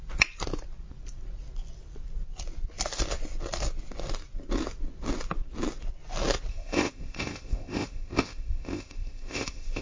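Hard ice dusted with matcha powder being bitten and chewed close to a clip-on microphone: loud, sharp crunches, a few at first and then coming rapidly from about two and a half seconds in.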